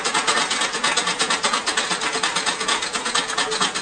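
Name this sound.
milk frother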